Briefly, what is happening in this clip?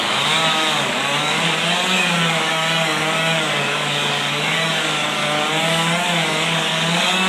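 Husqvarna two-stroke chainsaw cutting through a lime tree trunk, its engine pitch rising and falling under load.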